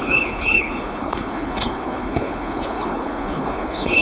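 Game ambience of bird chirps: quick runs of short chirps, three in a row at the start and again near the end, over a steady background hiss, with a few sharp clicks.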